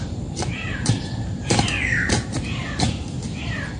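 A hand trowel scraping and knocking into garden soil, a series of short sharp strokes, with faint short falling animal calls in the background.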